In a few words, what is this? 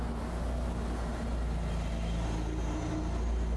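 bus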